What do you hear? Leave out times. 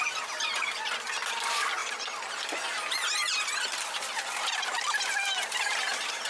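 Busy din of shoppers in a crowded store.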